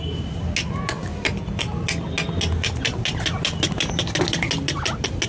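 Fingers snapping over and over: sharp snaps about four a second, starting just under half a second in and coming faster toward the end.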